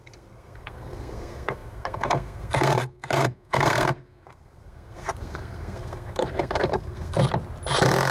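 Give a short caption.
Milwaukee cordless impact driver run in short bursts to snug 8 mm bolts: two quick runs of about four bursts each.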